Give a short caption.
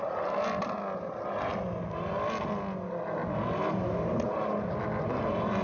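A group of Fiat 500 Abarths, turbocharged 1.4-litre four-cylinders, revving together. Many engines rise and fall in pitch at once and overlap into a continuous loud din, with a few sharp cracks.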